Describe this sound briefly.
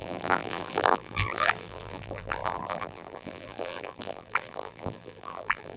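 A flock of chickens and roosters clucking and calling as they crowd around feed.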